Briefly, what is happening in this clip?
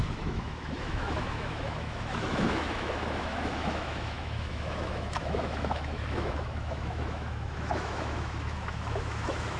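Small sea waves washing onto a sandy beach.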